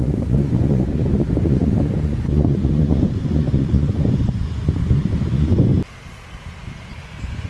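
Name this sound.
wind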